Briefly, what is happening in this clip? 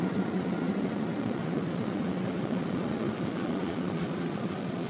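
A diesel-hauled passenger train rolling past close by: a steady rumble of wheels on rail under the low, even hum of the locomotive.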